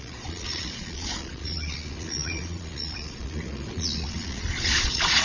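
Water sloshing and splashing around someone wading in floodwater while casting a net, growing louder in the last second. Faint bird chirps over a low steady rumble.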